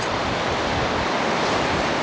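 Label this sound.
ocean waves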